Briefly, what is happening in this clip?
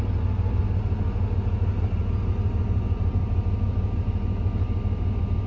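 KiHa E130 series diesel railcar pulling into a station: a steady low diesel drone that grows louder as it approaches.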